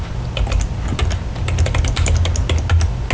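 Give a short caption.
Typing on a computer keyboard: a run of quick key clicks at an uneven pace.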